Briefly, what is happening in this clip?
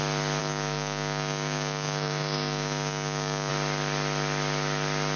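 Steady electrical mains hum.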